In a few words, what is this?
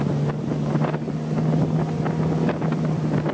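motorboat engine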